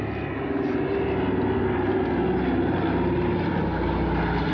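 Douglas DC-3 Dakota's two radial piston engines and propellers running steadily as the plane banks and passes low overhead, growing louder about a second in.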